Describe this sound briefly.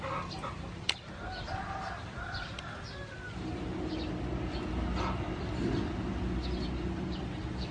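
Chickens clucking now and then over the steady bubbling of a pan of boiling water.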